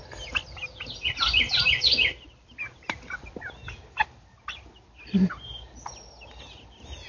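A small flock of young hens, not yet laying, clucking and chirping in short calls, with a busy flurry about one and a half seconds in. A few sharp clicks and a low thump about five seconds in are heard among the calls.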